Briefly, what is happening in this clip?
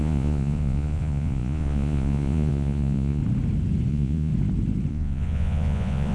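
Curtiss P-40 Warhawk's V-12 piston engine and propeller running steadily in flight, heard inside the cockpit with airflow noise.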